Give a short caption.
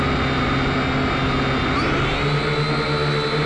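Motor and propeller of a model aircraft, heard from a camera on board.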